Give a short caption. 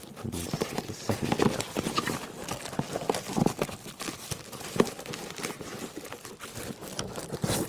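Packaging being handled and pulled apart: irregular crinkling and rustling of paper and plastic wrap, with many small knocks and handling clicks.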